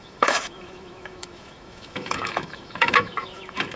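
A metal spoon scraping and clinking against a metal pot as food is spooned out into a bowl, in a few separate strokes with the loudest pair about three seconds in. A faint steady buzz runs for about a second near the start.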